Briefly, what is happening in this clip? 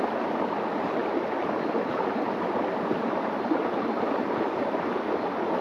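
Shallow stream water spilling over a low rock ledge in a small cascade, a steady rushing of water.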